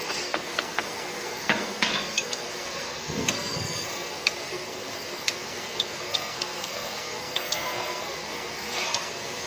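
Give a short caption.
Irregular metal knocks and clinks of a stationary blade being tapped into position and bolted down in a machine's steel cutting chamber, with a few louder knocks among many lighter taps, over a steady low hum.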